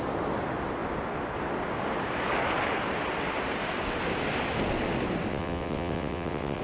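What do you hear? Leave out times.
Ocean surf rolling onto a beach.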